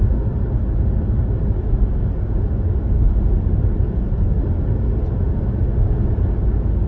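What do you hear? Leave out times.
Steady low road and engine rumble of a car cruising on an expressway.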